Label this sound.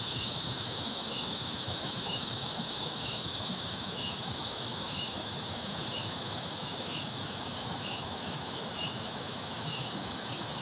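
cicada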